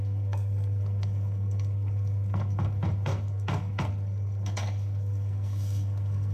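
Spatula knocking and scraping against a kadai of simmering curry: a cluster of sharp clicks and knocks between about two and three and a half seconds in, with a few lone soft pops before it, over a steady low hum.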